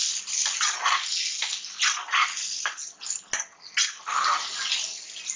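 A spatula stirring and scraping thick masala paste as it fries in a nonstick wok. The strokes come one after another at an uneven pace, with one sharp click a little past the middle.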